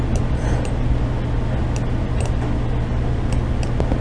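A few faint, sharp computer mouse clicks, scattered irregularly, over a steady low electrical hum.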